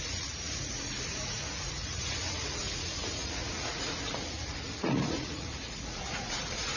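Cow and calf eating dry feed from a plastic tub: a steady hissing rustle with faint clicks, and one sharp knock about five seconds in.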